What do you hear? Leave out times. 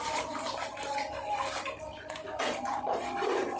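Close-up wet chewing and lip-smacking of fried chicken, with clicks and a few sharper smacks or crunches, and the paper box rustling as it is handled.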